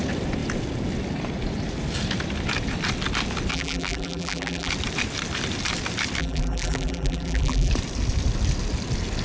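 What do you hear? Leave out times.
Whole tailor frying in oil in an open pan on a portable butane stove: a steady sizzle.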